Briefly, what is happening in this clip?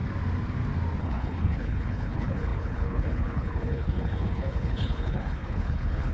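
Steady city street traffic: a continuous rumble of passing motor vehicles and road noise, with a few brief high tones over it.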